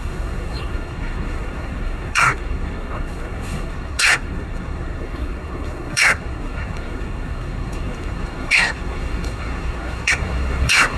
Vokzalnaya sq., Novgorod - voczalnayasq
Recorded near the entrance of Novgorod-Na-Volhove train station on Zoom H5.
Squeaky birds, road traffic, waterfall from a roof.
Novgorodskaya oblast', Russia, 24 January 2017, ~12:00